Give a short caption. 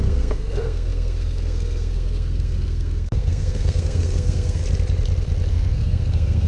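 Adventure motorcycle engine running.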